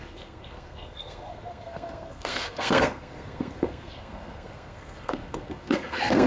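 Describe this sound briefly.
Ozito cordless impact driver driving screws into pine blocks in short bursts.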